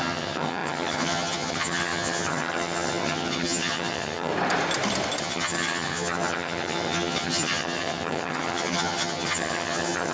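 Stationary steam pumping engine running slowly, its motion and ratchet-driven mechanical lubricator clattering and clicking in a steady repeating rhythm, with a louder clatter about every two seconds.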